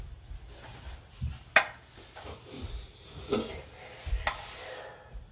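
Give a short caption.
Metal tongs scraping and tapping on a wooden cutting board and a metal bowl as slices of steak are pushed off the board onto vegetables: scattered soft clicks and rubs.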